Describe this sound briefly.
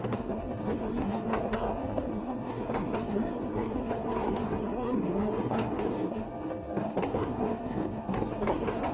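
A train running along the track, heard close by: a loud, steady rumble with frequent sharp clicks and clacks from the wheels on the rails.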